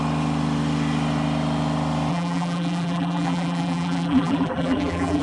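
Kubota BX compact tractor's three-cylinder diesel engine running steadily at high revs, holding an even pitch while its loader hydraulics pull against a load.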